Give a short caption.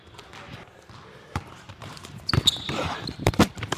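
A basketball dribbled on a hardwood gym floor, with repeated sharp bounces and sneakers squeaking on the boards several times.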